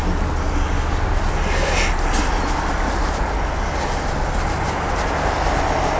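Steady low rumble of distant road traffic in a town, with no sudden sounds standing out.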